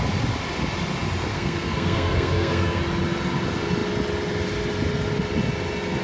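Kubota crawler combine harvester running, its diesel engine a steady low drone as the tracked machine drives through a flooded rice paddy, with a faint steady whine through the middle.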